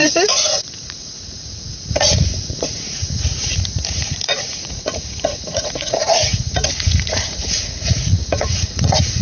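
Metal spatula stirring and scraping vermicelli around a steel kadai as it roasts until brown, with irregular scrapes and clicks against the pan starting about two seconds in.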